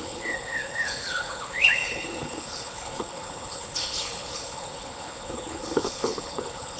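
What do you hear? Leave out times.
Steady high-pitched insect chorus of crickets or cicadas in the forest, with a few bird calls.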